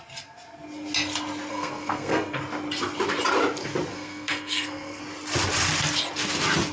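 A metal spoon clinking and scraping against metal serving plates of broth-soaked bread, in scattered knocks, as the excess broth is drained off the bread. A faint steady hum runs underneath from about half a second in.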